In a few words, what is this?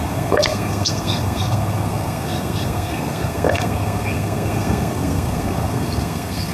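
raven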